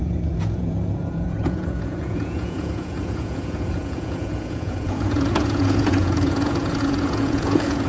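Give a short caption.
Brother HL-2140 laser printer printing a page: a low mechanical hum that grows louder.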